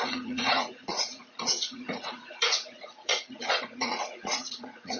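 Metal spoon stirring and scraping a dry, crumbly spice-and-gram-flour mixture around a metal pan, in repeated strokes about twice a second.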